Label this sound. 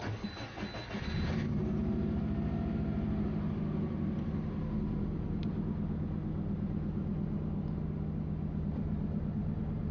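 car engine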